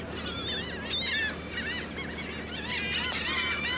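A large flock of gulls calling over and over, many short overlapping squawks at once, as they feed behind a shrimp trawler's nets. A steady low engine drone runs underneath.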